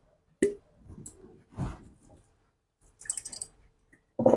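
Sauce bottles being handled on a kitchen worktop: a knock as a bottle is set down about half a second in, soft rustling and a brief crackle as the next bottle is picked up and opened, then a short voice-like sound near the end.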